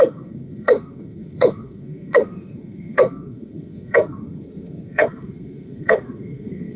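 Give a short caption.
Watercock calls played as a bird-lure track.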